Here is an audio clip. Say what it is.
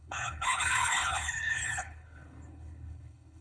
Sound effects > Animals
Fowl - Chicken, Rooster Crow
A rooster crowing. Recorded with an LG Stylus 2022. Can be used for morning scenes (this was recorded in the afternoon btw).
cock, barnyard, poultry, chicken, rooster, fowl, crow, wake-up, farm, morning, dawn, bird, wake